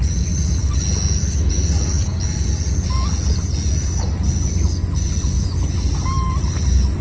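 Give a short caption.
Outdoor wildlife ambience.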